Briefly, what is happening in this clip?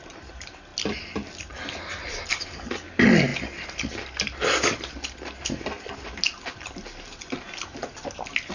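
Close-up mukbang eating sounds: wet chewing and lip smacks, with fingers squishing maida dhindo and fish curry on metal plates. A string of short wet clicks, with a few louder ones.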